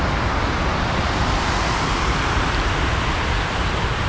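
Steady rush of water pouring over a concrete weir, an even noise with no breaks.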